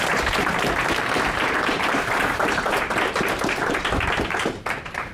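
Audience applauding, the claps thinning to a few scattered ones near the end before stopping.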